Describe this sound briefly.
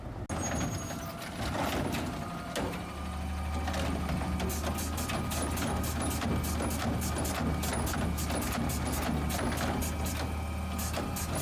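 Garbage truck at work.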